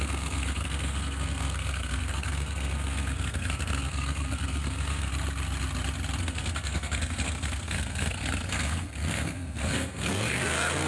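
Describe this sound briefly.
Hot-rod gasser's small-block Chevy V8 on open zoomie headers, running loudly at low revs with a deep rumble as the car creeps along.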